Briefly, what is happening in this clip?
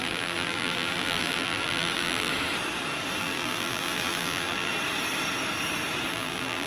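Steady engine and machinery noise on an airfield flight line, with no distinct events.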